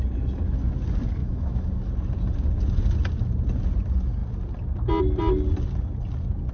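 Two short car-horn toots about five seconds in, over the steady low road rumble of the car being driven.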